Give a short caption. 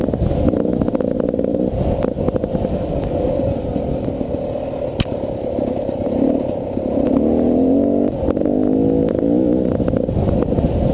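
Beta 300 RR two-stroke dirt bike engine being ridden hard, the revs rising and falling over and over. Clatter and knocks from the bike running over the rough trail are mixed in.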